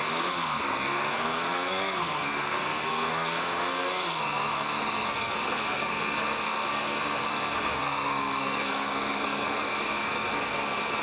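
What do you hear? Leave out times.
Motorcycle engine heard from on board, rising and falling in pitch again and again as it speeds up and slows in city traffic.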